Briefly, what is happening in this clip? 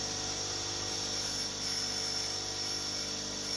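Bench grinder running steadily while a thin steel wire, the spring wire of a clothespin, is held against the spinning stone wheel and ground. The contact adds a high hissing scrape that comes and goes.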